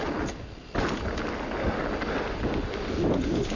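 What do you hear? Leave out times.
Wind buffeting the microphone of a rider moving along a rough, muddy mountain-bike trail, with irregular bumps and rattles of the ride underneath.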